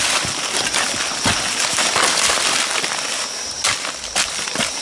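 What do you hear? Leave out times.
A hand hoe chopping into soft forest soil.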